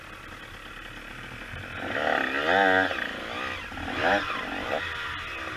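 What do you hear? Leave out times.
Two-stroke engine of a supermini dirt bike idling.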